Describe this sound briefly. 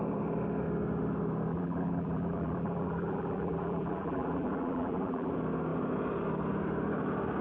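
Small floatplane's piston engine droning steadily, growing louder as the plane comes in low over the water.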